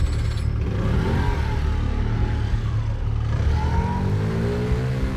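Scooter engine revving as the scooter pulls away and accelerates, its pitch climbing steadily over the last few seconds.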